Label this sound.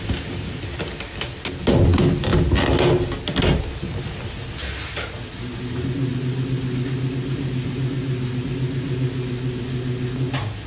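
exhaust fan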